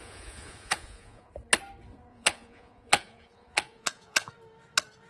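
Hammer blows on metal, each leaving a short metallic ring, spaced about a second apart at first and quickening to two or three a second. A steady hiss stops about a second in.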